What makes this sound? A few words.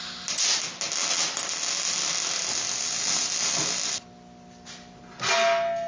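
MIG welder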